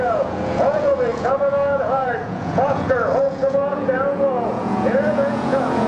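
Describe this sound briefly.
Several Thunder Car stock cars racing together round a paved oval, their engines running hard.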